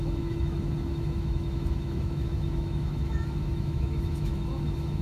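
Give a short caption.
Cabin noise of an Airbus A320-214 taxiing, heard from a window seat over the wing: a steady low rumble from its CFM56 engines at taxi power and the rolling airframe, with a constant hum over it.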